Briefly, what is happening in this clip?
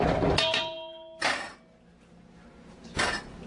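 A metal fork clinking and knocking against a bowl while seasoned raw steaks are lifted and turned in their marinade.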